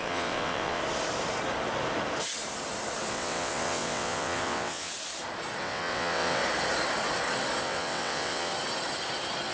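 Diesel locomotives of a freight train passing close by, engines running and steel wheels rolling on the rails. The level dips briefly twice, about 2.5 and 4.9 seconds in, with a short hiss each time.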